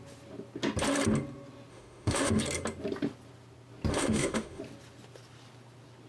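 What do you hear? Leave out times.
Sewing machine stitching in short bursts, about twenty of them, stopping and starting as small fabric pieces are guided and turned under the presser foot.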